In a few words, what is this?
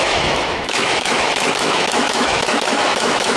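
handgun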